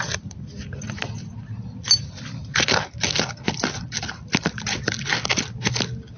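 Small hand digging tool scraping and crunching through soil full of broken glass, in irregular strokes and quick clusters. One sharp click with a brief ring about two seconds in.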